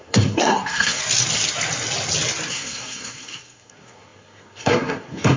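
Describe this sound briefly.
Several sharp knocks as eggs are cracked against the edge of a knife over a small bowl.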